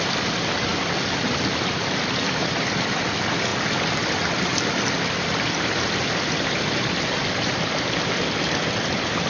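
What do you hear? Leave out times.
A small brook running over little cascades of rocks and branches: a steady, even splashing of water.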